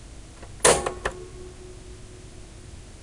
Stop on a vintage reel to reel recorder I found on a flea market
stop, tape, cassette, recorder, reel-to-reel